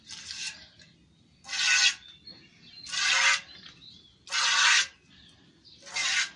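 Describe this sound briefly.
Milk squirting from a cow's teat into a pail as it is hand-milked with one hand.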